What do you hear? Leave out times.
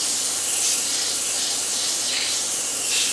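Sandpaper held by hand against a wooden sphere spinning on a wood lathe, a steady hiss as it sands off the sphere's high spots.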